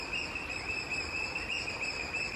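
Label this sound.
squeal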